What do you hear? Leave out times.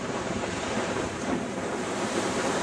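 Small surf waves washing up on a sandy beach, with wind buffeting the microphone.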